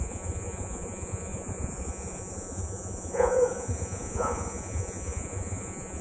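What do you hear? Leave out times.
A husky barking.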